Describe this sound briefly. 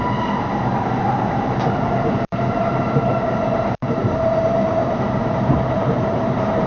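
Shonan-Shinjuku Line electric train running at speed, heard from inside the passenger car: steady rolling rumble of wheels on rails with a steady whine.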